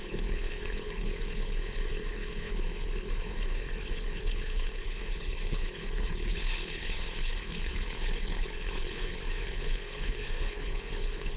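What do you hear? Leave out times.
A 125cc single-cylinder four-stroke pit bike engine in a mini three-wheeler running at a steady, fairly even throttle while riding.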